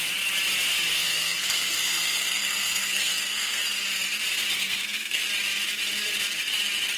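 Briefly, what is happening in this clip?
Onga countertop electric blender switched on and running steadily, blending chopped fruit and coconut milk into a smooth drink. Its motor hum is steady throughout.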